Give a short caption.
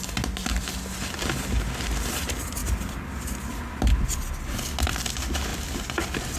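Blocks of Alphafit gym chalk crunched and crumbled between the fingers into loose powder: an irregular stream of dry crackles with sharper snaps as pieces break off.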